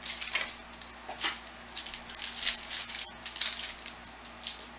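A foil trading-card pack being torn open and the cards pulled out: a run of crinkling, rustling bursts of wrapper and card handling, loudest a little past the middle.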